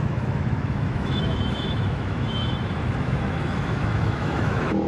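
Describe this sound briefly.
City street traffic, motorbike engines running and passing.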